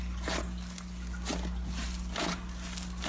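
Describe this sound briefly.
Fluffy slime squished and pressed by hand, with irregular wet clicks and pops as air bubbles in it burst.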